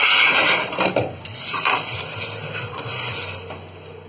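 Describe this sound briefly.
Hands handling the opened plastic shell and circuit board of a wireless mouse: rustling and light plastic clicks and taps.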